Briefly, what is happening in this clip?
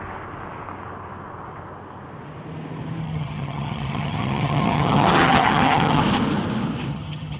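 2016 Volkswagen Golf GTI Mk7's 2.0-litre turbo four-cylinder launched at full throttle, its revs rising hard and dropping sharply at two quick dual-clutch upshifts before the sound fades away.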